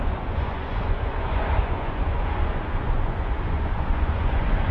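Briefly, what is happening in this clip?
Airbus A380's four jet engines rumbling steadily as the airliner rolls along the runway.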